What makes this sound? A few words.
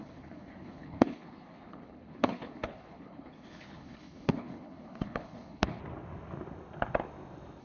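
fireworks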